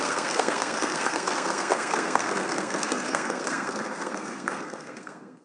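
Crowd applause, dense clapping that fades out near the end.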